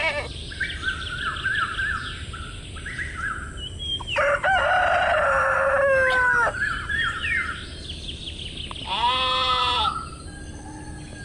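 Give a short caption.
Farmyard animal sounds laid over the picture.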